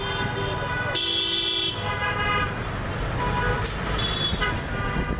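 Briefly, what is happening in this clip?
Dense city road traffic heard from a vehicle moving in it: engines and tyres running steadily, with vehicle horns honking repeatedly.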